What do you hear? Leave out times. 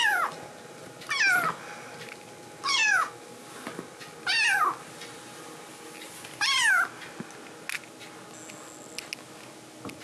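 Young kittens meowing again and again: about nine short, high calls, each sliding down in pitch.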